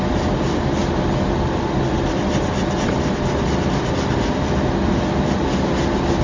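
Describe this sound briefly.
Pencil scratching faintly across paper in short strokes, drawing lines.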